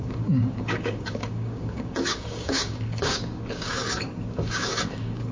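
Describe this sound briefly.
Eating sounds: utensils clicking and scraping against a metal baking tray, with irregular sharp clicks, and chewing and slurping mixed in.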